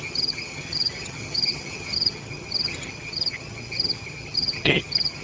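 Crickets chirping at night: a short pulsed chirp repeating evenly, a little under twice a second, over a fainter steady insect trill. A brief breath sound comes about four and a half seconds in.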